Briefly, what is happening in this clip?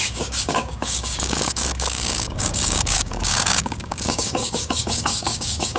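Abrasive scouring of rusty metal parts, a fast rasping scrape in repeated passes with short pauses between them: rust and old paint being taken off.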